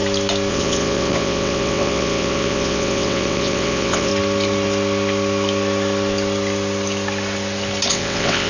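Steady mains hum from a rewound microwave-oven transformer feeding an HHO electrolysis cell about 25 amps at 12.8 volts, with a few faint clicks near the end.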